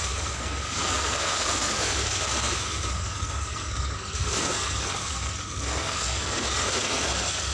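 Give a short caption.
Small waves washing onto a sandy beach.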